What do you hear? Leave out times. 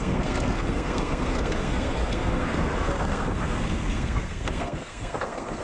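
Wind rushing over the camera microphone and tyres rumbling on loose gravel as a mountain bike descends at speed.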